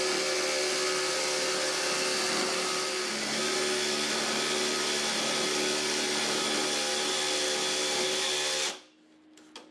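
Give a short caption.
DeWalt XR cordless jigsaw cutting a curve through a 2x6 board, its motor and blade running steadily. The motor pitch dips briefly a few times as the cut is steered.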